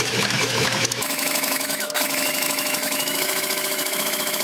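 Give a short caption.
Cobra Class 4 leather sewing machine stitching through heavy leather, running in long stretches with its motor pitch rising and falling.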